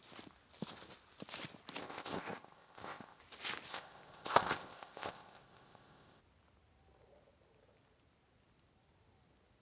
Chiusdino Provinz Siena, Italien - immersed in silence / presqueRien pour La
soundscape composition for a dear friend. 2012.04.04, sounddevice 722, 2 x km 184 / AB.